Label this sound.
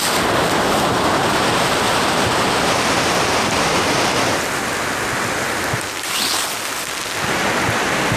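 rapids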